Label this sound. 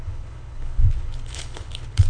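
foil wrapper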